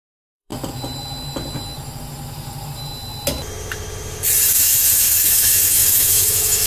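Hot oil tempering poured from a ladle onto green chutney, sizzling loudly for about two and a half seconds and then cutting off suddenly. Before it there is only faint kitchen room noise and a single click.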